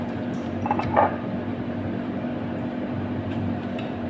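Tableware handled at a meal table: two quick clinks about a second in, over a steady low hum in the room.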